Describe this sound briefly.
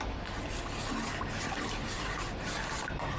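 Steel spoon stirring a thin mango drink in a stainless steel pot, rubbing and scraping against the metal sides and bottom steadily, with faint ticks where it knocks the pot.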